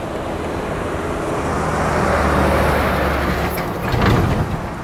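A vehicle passing along a rain-wet street: a low engine hum and tyre hiss swell to a peak about halfway through, then fade. A short, louder rush comes about four seconds in.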